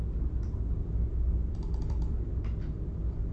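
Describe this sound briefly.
Computer keyboard keys clicking in irregular ones and twos.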